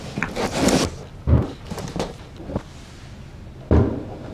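Foam packing rustling and scraping as a 21 kg sensor is lifted out of its box, followed by a few light knocks and then two heavy thuds near the end as the sensor's housing is set down and shifted on a table, the last thud the loudest.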